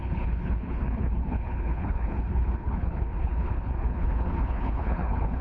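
BNSF freight train's covered hopper cars rolling past on the rails with a steady low rumble, the diesel locomotives drawing away ahead. A steady high whine runs under it and fades out about four and a half seconds in.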